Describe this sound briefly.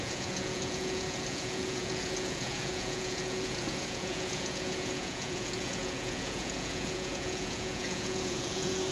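Tomato packing-line machinery running.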